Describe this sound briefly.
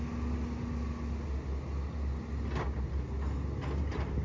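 Cat 320D hydraulic excavator's six-cylinder diesel engine running steadily under load while it digs in mud and water.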